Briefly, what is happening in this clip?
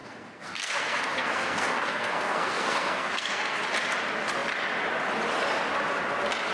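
Ice hockey play: skate blades scraping the ice, with sticks and the puck knocking sharply and often.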